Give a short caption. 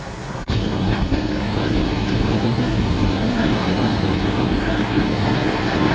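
A short sharp knock.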